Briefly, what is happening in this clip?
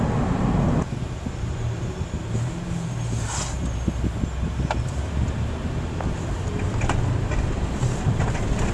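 Car interior road noise while driving: the engine and tyres drone steadily, heard from inside the cabin, with a few light clicks and rattles.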